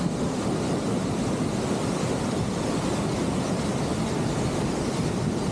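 Steady rush of water in a swollen mountain stream and its falls, an even unbroken noise.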